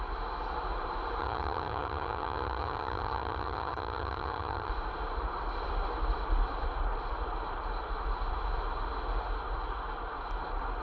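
Steady rush of wind on the microphone and road noise from a vehicle travelling along a road, with a deep rumble underneath, unchanging throughout.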